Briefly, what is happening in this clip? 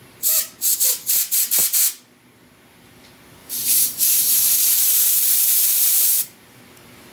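Compressed-air blow gun blowing through a propane torch valve to clear dirt and brake cleaner out of it: a rapid run of short hissing puffs.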